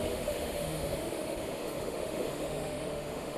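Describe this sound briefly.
Motorcycle running on a city road, heard from the rider's seat: a steady rush of engine and road noise.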